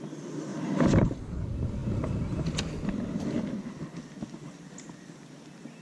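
Casting with a spinning rod and reel: a sudden loud whoosh about a second in, then the reel being cranked to bring the lure back, a low whir with a few clicks that fades away.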